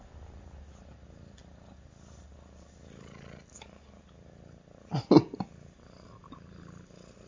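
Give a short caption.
Sphynx cat purring steadily while nuzzling against a person.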